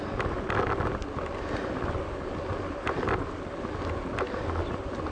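Wind buffeting the microphone of a bicycle-mounted camera over a steady low rumble from the bike rolling along a paved path, with a few light clicks.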